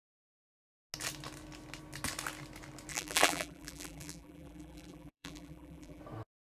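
Trading-card pack foil wrapper being torn open and crinkled by gloved hands. It starts about a second in, has its loudest tear in the middle, and stops about half a second before the end.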